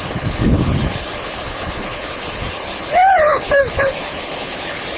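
Arching fountain jets spraying and splashing down onto a walkway, a steady hiss of falling water. About two and a half seconds in, a person gives a brief high-pitched call.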